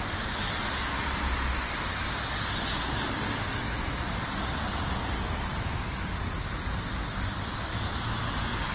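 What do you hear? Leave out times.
Traffic on rain-wet city streets: a steady hiss of tyres on wet road with the low rumble of passing cars swelling and fading.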